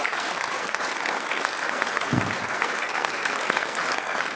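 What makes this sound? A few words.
applause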